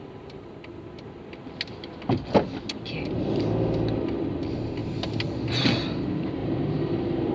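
Car engine and road noise heard from inside the cabin as the car pulls away. There are a couple of sharp clicks about two and a half seconds in, and then the engine drone grows louder and stays steady.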